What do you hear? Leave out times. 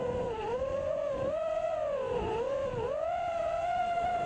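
5-inch, 4S FPV quadcopter's brushless motors and propellers whining, as heard by its onboard camera, the pitch rising and falling with the throttle.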